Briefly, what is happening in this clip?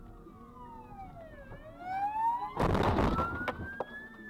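Emergency-vehicle siren wailing.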